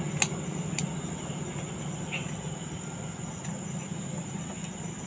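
Steady low background hum with a constant thin high whine. Over it come a few soft clicks and smacks of a man eating with his hands and chewing, two sharp clicks about half a second and a second in.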